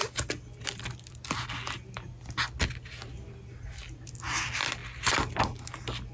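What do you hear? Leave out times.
A diary being handled in its clear plastic zipper-bag cover: irregular crinkling and rustling of the plastic and paper pages.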